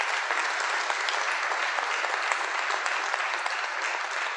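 Audience applauding: a steady round of clapping from a large crowd, easing off slightly near the end.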